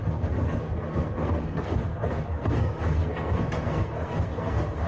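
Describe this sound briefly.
Washing machine running: a low motor hum and rumble from the turning drum.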